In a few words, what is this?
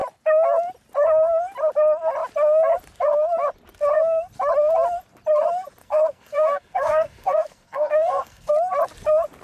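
beagle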